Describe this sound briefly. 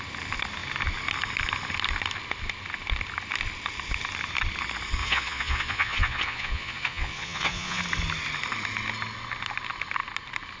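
Steady hiss of a bicycle riding over rain-soaked pavement in the rain, full of sharp ticks and taps.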